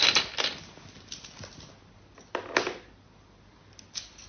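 Scattered light clicks and rustles, with a sharper knock about two and a half seconds in and another near the end.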